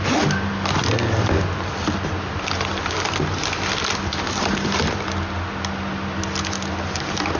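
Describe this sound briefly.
Clear plastic wrapping crinkling as a bag is handled, with many scattered small clicks and rustles over a low steady hum.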